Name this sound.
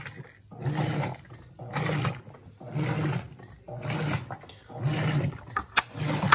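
washing machine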